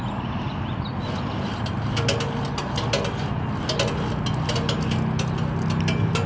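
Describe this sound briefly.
Outdoor stepper exercise machine clicking and knocking as its foot pedals are worked, over a steady low engine hum.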